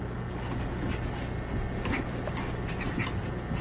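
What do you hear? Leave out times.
A Cairn terrier puppy and a Maltese play-wrestling: faint scuffling with scattered short clicks and scratches.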